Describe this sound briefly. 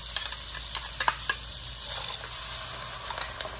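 Ivy gourd pieces sizzling steadily in oil in a nonstick pan, with scattered clicks as ground paste is tipped in from a steel grinder jar.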